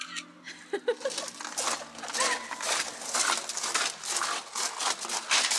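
Footsteps crunching on gravel: a run of rapid, uneven crunches, growing louder about a second in.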